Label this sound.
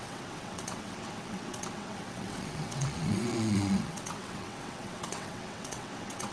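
clicks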